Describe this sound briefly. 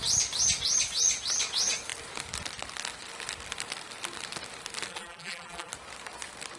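Spring rain falling in a forest, an even hiss dotted with the ticks of drops.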